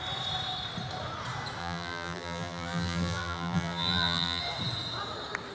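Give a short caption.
Basketball game play on a hardwood gym floor.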